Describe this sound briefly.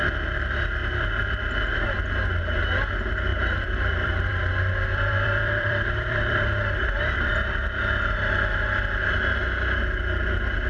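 Yamaha YXZ1000R SS side-by-side's three-cylinder engine running under load while driving a dirt trail, heard from inside the cab. Its pitch rises and falls repeatedly as the throttle comes on and off, over a heavy rumble.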